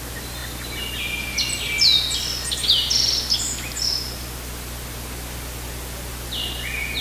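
A songbird singing a fast phrase of varied high notes, some sweeping down in pitch, starting about half a second in and lasting some three seconds, then a second phrase near the end, over steady low background noise.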